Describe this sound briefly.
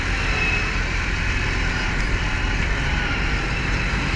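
Pinosa firewood splitting machine running, its motor and hydraulics working steadily as it processes wood.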